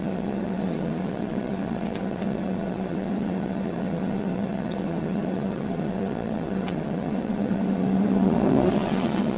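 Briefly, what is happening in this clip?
A vehicle engine running with a steady hum.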